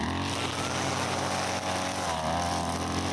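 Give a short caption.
Backpack brushcutter's 43cc engine running at high speed while its nylon trimmer line cuts grass.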